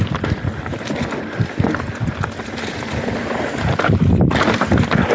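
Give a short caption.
Canyon Spectral 125 mountain bike descending a dirt trail: tyres rolling over the rough ground, with a dense clatter of knocks and rattles from the bike and wind rushing over the microphone.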